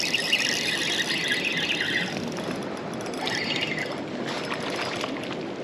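Spinning reel's drag whining as a hooked trout pulls line off the spool, in a long run and then a shorter one about three seconds in, over wind and water noise.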